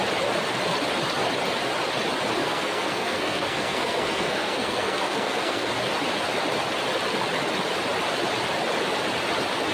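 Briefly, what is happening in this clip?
Shallow river rippling steadily over a bed of stones and pebbles.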